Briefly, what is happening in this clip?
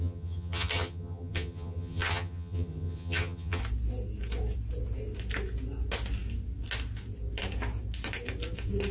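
Hands crushing and breaking a block of gym chalk into chunks: irregular crunches and sharp cracks.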